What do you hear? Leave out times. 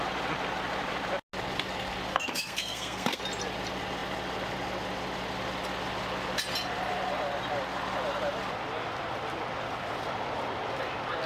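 Steady hum of an idling engine under background voices.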